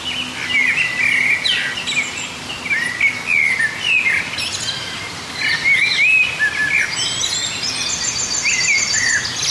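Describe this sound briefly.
A chorus of several songbirds chirping and singing in quick, overlapping phrases.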